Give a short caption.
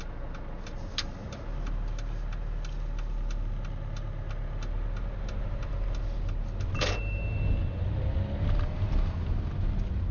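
Interior noise of a car being driven.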